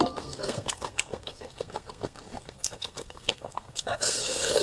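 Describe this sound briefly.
A person chewing and biting spicy braised fish close to a clip-on microphone, with many sharp clicks of chopsticks and dishes throughout.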